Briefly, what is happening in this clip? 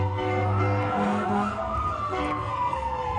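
Emergency sirens wailing, several at once: long slow falls in pitch.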